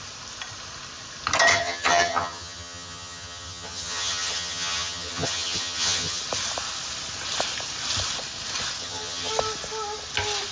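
Wooden spoon stirring mutton and freshly added spices in hot oil in a stainless steel pot, the sizzle swelling and falling with each stroke. A cluster of loud clinks and knocks about one and a half seconds in.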